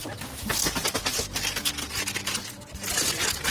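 Thin plastic courier wrapping crinkling and rustling in irregular crackles as it is pulled off a cardboard box by hand.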